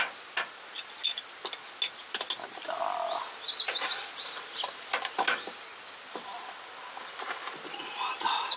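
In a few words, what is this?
hand tools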